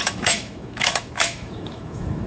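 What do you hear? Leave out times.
Sharp metallic clicks and clacks of a 12-gauge semi-automatic shotgun's action and shells being worked by hand.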